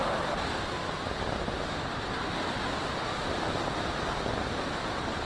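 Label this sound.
wind noise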